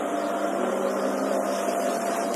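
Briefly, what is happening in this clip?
Street traffic with a car passing by.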